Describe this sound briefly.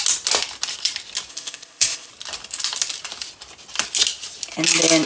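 Infusible Ink transfer sheet crackling and crinkling as it is bent and peeled apart by hand during weeding, a run of scattered sharp cracks and rustles; the cut ink sheet cracks rather than stretches as the pieces break off.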